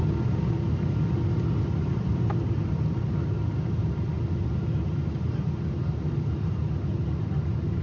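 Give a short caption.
Cabin noise of a Boeing 777-200 on its takeoff roll.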